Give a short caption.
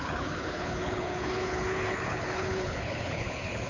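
Snowplow truck driving past with its engine running.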